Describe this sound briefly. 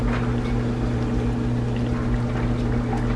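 A steady low hum runs throughout. Over it are soft wet sounds of a silicone spatula stirring linguine through a creamy sauce in a cast iron skillet.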